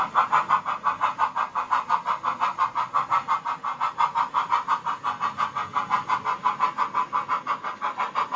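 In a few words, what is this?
model train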